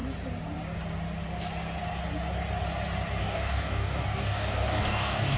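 A motor running with a steady low hum that grows gradually louder.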